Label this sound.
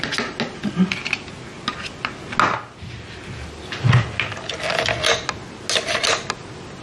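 food scraping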